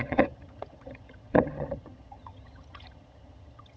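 Knocks from handling gear in a fishing kayak: a couple of short bumps at the start, one sharp knock about one and a half seconds in, then a few faint clicks.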